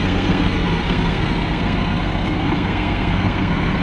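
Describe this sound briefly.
Diesel tractor engines and a hydraulic excavator running steadily.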